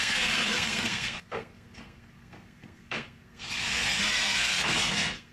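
Cordless drill-driver running twice, each run about a second and a half, driving screws to fix a box onto the steel shelf of the stand; a few short clicks of handling come between the runs.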